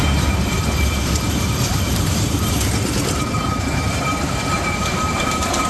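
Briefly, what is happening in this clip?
Cars of a small dragon mini-coaster fairground ride running on a steel rail track: a steady low rumble with rapid, irregular clattering.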